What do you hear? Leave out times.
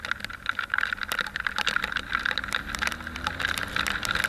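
Motorcycle on the move: steady wind buffeting over the microphone, with the engine faintly heard rising in pitch as it accelerates, several times over.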